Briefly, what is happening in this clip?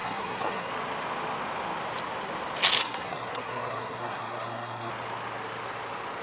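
Jet engine noise of an Airbus A321-231 with IAE V2500 engines climbing away after take-off: a steady rushing noise that fades slowly as it recedes.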